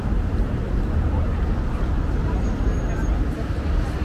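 Steady city street ambience dominated by a continuous low rumble of road traffic, with faint background voices.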